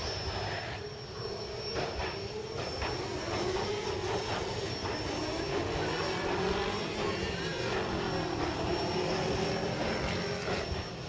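Loud, steady engine running, its pitch dipping and then rising again about two thirds of the way through.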